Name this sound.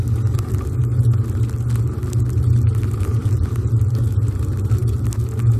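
wind noise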